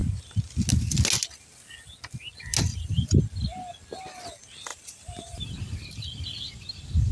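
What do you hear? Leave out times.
Birds chirping in open rural surroundings.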